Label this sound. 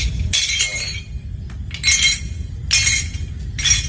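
crash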